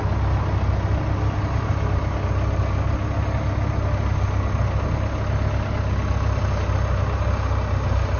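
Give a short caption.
Komatsu PW160-7 wheeled excavator's diesel engine idling steadily.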